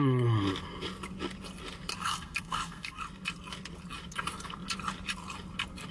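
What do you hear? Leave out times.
Close-miked chewing of crispy Popeyes fried chicken, with many small, irregular crunches of the breading.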